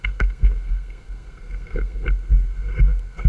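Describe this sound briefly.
Dirt bike riding over rocky gravel: the 2006 Suzuki RM-Z250's single-cylinder four-stroke engine runs low underneath.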